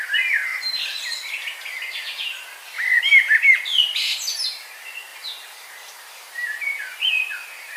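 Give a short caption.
Birds chirping and singing in short irregular bursts of twittering calls.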